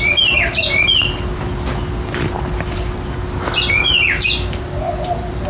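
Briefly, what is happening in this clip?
Bewick's wrens calling.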